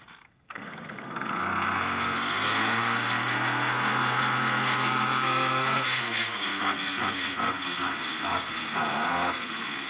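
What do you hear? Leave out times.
Troy-Bilt gas brush cutter pull-started cold, with automatic choke: a few quick pulls on the starter cord.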